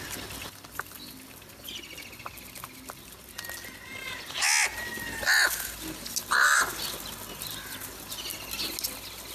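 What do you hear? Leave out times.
House crows cawing.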